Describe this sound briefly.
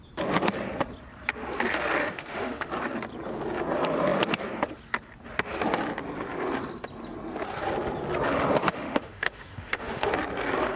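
Skateboard wheels rolling over rough asphalt and concrete, the rumble swelling and fading with each run, broken by many sharp clacks of the board striking the ground during trick attempts.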